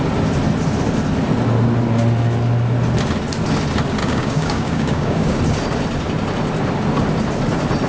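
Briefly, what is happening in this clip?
Inside a route bus on the move: steady engine and road noise.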